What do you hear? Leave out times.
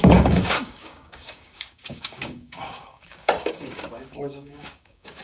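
Rummaging through a cluttered garage shelf.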